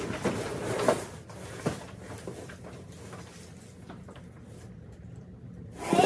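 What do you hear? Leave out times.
Plastic rustling and crinkling as a Christmas tree storage bag and the plastic wrapping inside it are handled and rummaged through. It comes in irregular bursts.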